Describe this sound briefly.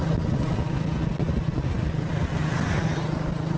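Engine of a slowly moving vehicle running steadily: a low, even hum with no marked changes.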